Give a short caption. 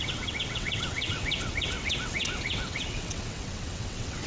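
A songbird singing: a couple of quick falling whistled notes.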